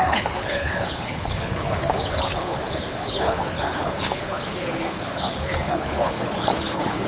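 Indistinct talk from several people, with many short sharp clicks scattered throughout.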